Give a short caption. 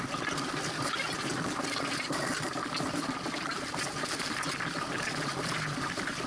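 Steady rush of wind and water aboard a small sailboat under way in choppy water, played back sped up eightfold, with faint garbled voices mixed in.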